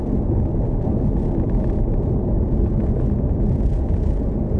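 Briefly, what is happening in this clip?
Hyundai Kona Hybrid driving along the road.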